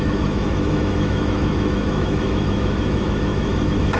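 A steady hum with a few faint steady tones in it. Near the end comes a quick run of sharp clicks.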